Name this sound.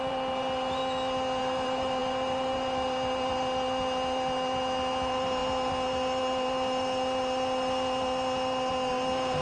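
commentator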